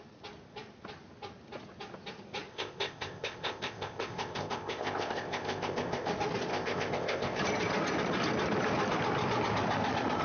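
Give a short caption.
Ridable live-steam miniature locomotive chuffing as it pulls a train away.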